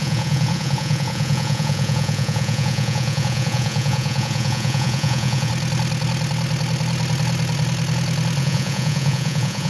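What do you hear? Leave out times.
1928 Henderson Deluxe's inline four-cylinder engine idling steadily, still warming up after a cold start.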